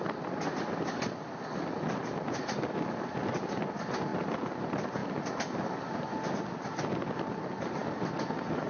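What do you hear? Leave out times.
Passenger train running, heard from an open carriage window: a steady rumble and rush with the wheels clicking over rail joints in irregular clusters.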